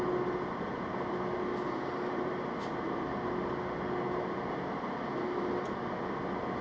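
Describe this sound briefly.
Machine tool running steadily under power.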